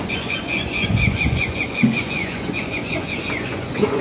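A bird calling nearby: a fast run of short, falling chirps, about four a second, that stops shortly before the end.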